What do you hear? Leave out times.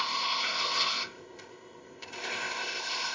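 Carbide cutter on a captured boring bar hollowing out the inside of a wood blank spinning on a lathe.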